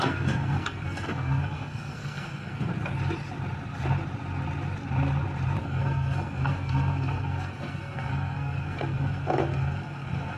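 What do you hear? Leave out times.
JCB 3DX backhoe loader's diesel engine running steadily as the machine works, with scattered clanks and knocks from the bucket and soil.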